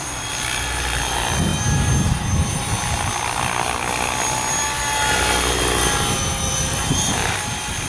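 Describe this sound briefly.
Mikado Logo 600 SE electric radio-controlled helicopter in flight.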